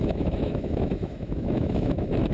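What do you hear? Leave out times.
Strong 20–30 knot wind buffeting the camera microphone: a loud, steady low rumble.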